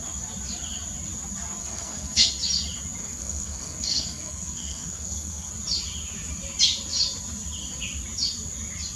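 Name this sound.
birds and insects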